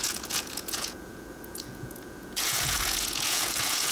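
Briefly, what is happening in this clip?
Thin plastic crinkling as a plastic bag and a disposable plastic glove handle and squeeze blanched napa cabbage leaves in a glass bowl.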